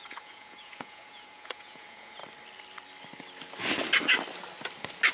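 Chacma baboons screaming in a squabble. After a quiet start with faint chirps, loud shrill calls break out: two about three and a half seconds in and three more in quick succession near the end.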